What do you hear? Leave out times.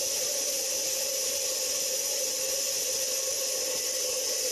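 Compressed air hissing steadily as it is blown into the engine's cooling system, forcing the coolant out of the radiator.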